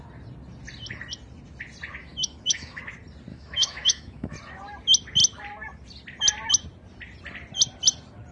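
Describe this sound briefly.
Several caged quails calling: rapid, overlapping short chirps, some sharp and high, others lower and fuller.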